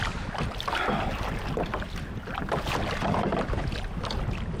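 Wind buffeting the microphone and small waves slapping a kayak's plastic hull, with scattered clicks and knocks from handling the rod and gear, the loudest a little past three seconds in.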